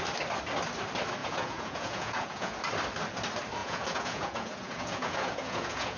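Birds calling continuously in the background, with many short chirps.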